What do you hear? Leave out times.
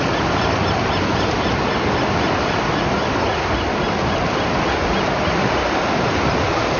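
Ocean surf below the cliffs, a steady wash of waves.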